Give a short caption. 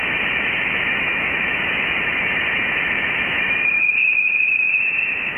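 Sonified data from Voyager 1's plasma wave instrument in interstellar space: a steady static hiss.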